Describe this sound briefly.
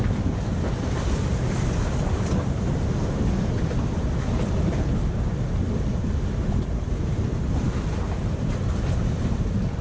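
Steady surf washing against jetty rocks, with wind rumbling on the microphone.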